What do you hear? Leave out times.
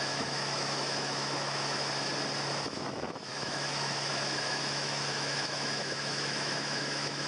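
Motorboat engine running steadily at speed over the hiss of wind on the microphone and the wake.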